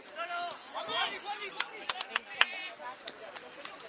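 Shouted encouragement from the sideline of a football match, then a quick run of sharp knocks about two seconds in, over open-air background noise.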